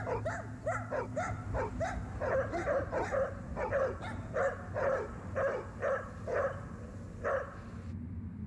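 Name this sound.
dog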